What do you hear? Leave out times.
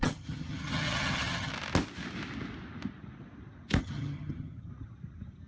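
Aerial fireworks shells bursting overhead: five sharp bangs at irregular spacing, with a spell of hiss between the third and fourth bangs.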